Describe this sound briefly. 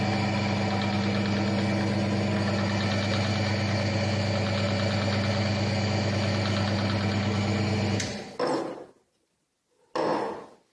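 The electric motor of a bench-top oil friction tester runs with a steady hum, a fine rapid ticking over it.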